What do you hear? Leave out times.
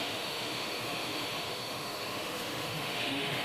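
Bissell bagless vacuum cleaner running steadily, a motor whine over airflow hiss.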